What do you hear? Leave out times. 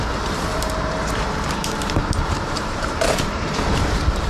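A crane's engine running steadily, with scattered sharp knocks through it.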